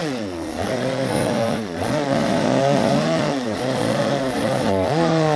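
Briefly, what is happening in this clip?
Stihl chainsaw cutting into a western red cedar log, the engine revving up and down again and again as it bites into the wood and drops back between cuts.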